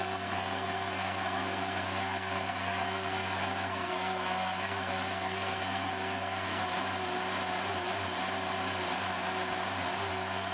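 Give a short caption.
Engine of a Gehl AL20DX compact articulated loader running at a steady speed.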